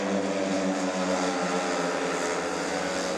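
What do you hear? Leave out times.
Several speedway motorcycles racing, their 500cc single-cylinder methanol engines running hard in a steady, continuous drone, several engine pitches overlapping.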